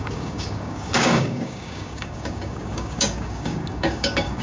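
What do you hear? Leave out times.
Steel hand tool clinking and scraping against the dented end of a motorcycle exhaust pipe as its jaw is set inside the pipe mouth to straighten the dent, which is suspected of causing an exhaust leak.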